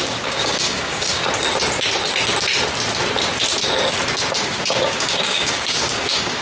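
Steady rain falling, with many irregular drips and taps of drops striking nearby surfaces.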